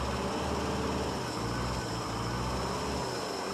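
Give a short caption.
International Harvester 392 V8 running, first run after sitting 28 years.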